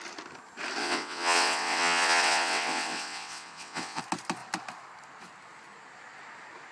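A few seconds of rustling, then a quick run of about eight sharp clicks and rattles, about four seconds in: ice cubes knocking in a plastic bucket as it is lifted off the ground.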